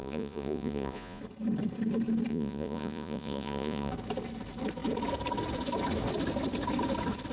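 A boat's motor running steadily.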